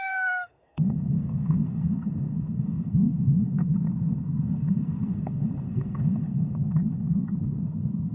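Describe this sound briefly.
Crows give four short caws over a steady hiss.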